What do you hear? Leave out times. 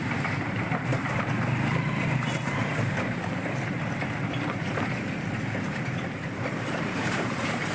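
Steady ride noise heard from aboard a small vehicle moving over a rough gravel lane: a low rumble of tyres on loose stones, with scattered small rattles and clicks.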